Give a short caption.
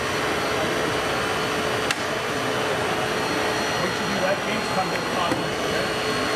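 Battery-powered Hurst Jaws of Life hydraulic spreader running with a steady motor-and-pump whine as it spreads the car door open.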